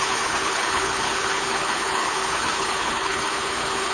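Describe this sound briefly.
BCS walk-behind tractor engine running steadily under load, driving a 40-inch Zanon finish mower as it cuts grass and brush.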